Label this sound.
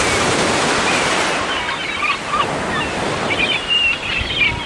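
ocean waves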